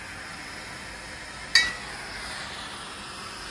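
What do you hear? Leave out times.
A home-built valveless pulse jet falls silent.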